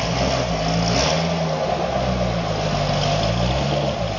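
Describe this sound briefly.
C6 Corvette Grand Sport's 6.2-litre LS3 V8 running at low revs through its quad exhaust as the car creeps backward.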